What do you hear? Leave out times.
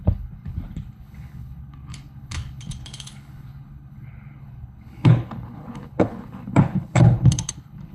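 Hand socket ratchet on a long extension clicking in quick runs of back-strokes as it tightens a rear seat-track nut down onto its bracket.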